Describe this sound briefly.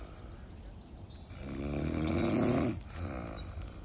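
A person snoring in deep sleep.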